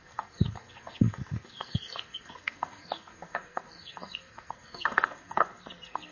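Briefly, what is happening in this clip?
An engine runs with a fast, even pulsing beat.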